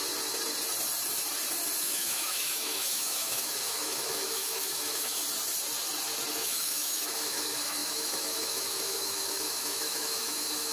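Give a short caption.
Large old vertical bandsaw running and ripping a wooden plank: a steady hiss of the blade through the wood, with a lower hum that comes and goes as the cut loads it.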